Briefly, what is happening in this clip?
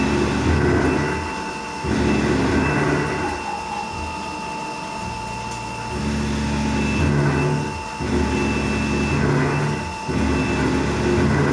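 Mikini 1610L CNC mill cutting 6061-T6 aluminium with a 3/16-inch flat end mill under flood coolant, at full feed.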